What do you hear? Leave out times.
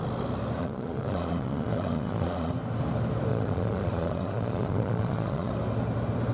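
International 1466 hot farm pulling tractor's 466-cubic-inch diesel engine idling steadily at the line, its pitch holding level without revving.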